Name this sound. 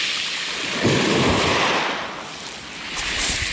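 surf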